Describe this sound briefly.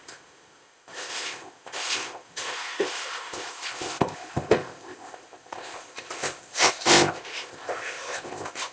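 Taped cardboard box being opened by hand.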